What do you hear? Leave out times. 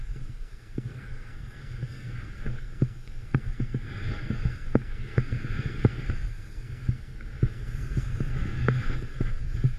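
Riding through deep powder snow with a mounted action camera.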